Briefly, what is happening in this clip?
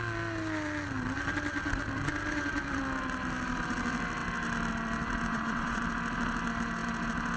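Motorcycle engine heard from an onboard camera at track speed, under wind rush.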